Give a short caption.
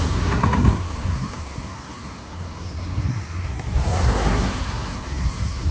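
Cars passing one at a time on a wet road, each a swelling and fading hiss of tyres on water, four in all. Wind rumbles on the microphone underneath.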